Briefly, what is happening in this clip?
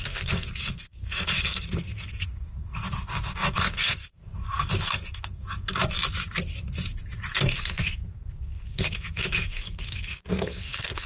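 Chef's knife slicing mini sweet peppers on a white cutting board: irregular cutting and scraping strokes, with a few sharper knocks of the blade on the board.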